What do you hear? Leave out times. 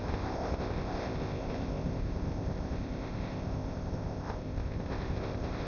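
Loud, steady wind rushing over an action camera's microphone during a downhill ski run, mixed with the skis sliding on snow.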